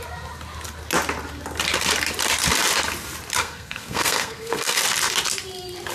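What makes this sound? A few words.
plastic bag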